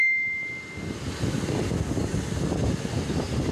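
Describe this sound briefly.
Wind buffeting the microphone of a phone on a moving bicycle: a steady low rushing rumble.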